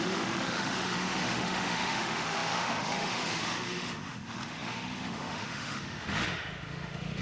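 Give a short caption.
Racing quad (ATV) engines.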